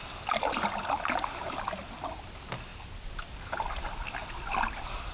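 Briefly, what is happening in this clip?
Canoe paddle strokes.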